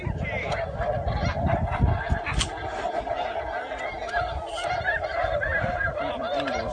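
A large flock of geese honking, many calls overlapping into a steady chorus, with a single sharp knock about two seconds in.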